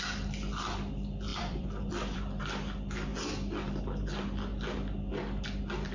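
A person chewing crunchy raw vegetables and long-bean salad close to the microphone. Short, crisp crunches come irregularly, about one or two a second, and are faint.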